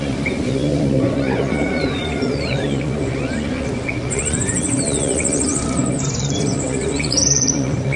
Suburban farm with a warm climate of around 20 degrees Celsius, Peñitas village in the municipality of Puente Nacional, Santander, Colombia. With abundant flora and fauna, national road Bogota- Bucaramanga, with transit to the Atlantic coast being a life of heavy traffic and airway. There are domestic animals because it is a populated environment.
10 May 2021, 05:20